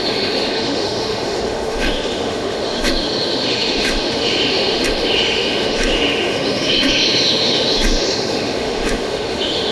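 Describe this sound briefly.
Outdoor ambience of birds chirping over a steady background hiss.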